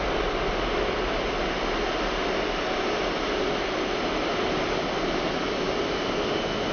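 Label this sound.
jet airliner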